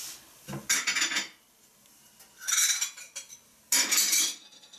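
Crockery and cutlery clinking and clattering in three short bursts, about one, three and four seconds in, as dishes are handled while a saucer is fetched.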